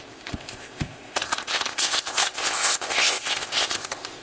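Foil trading-card pack wrapper crinkling as it is torn open and crumpled: a dense crackle that starts about one and a half seconds in and lasts nearly three seconds, after a few light clicks of cards being handled.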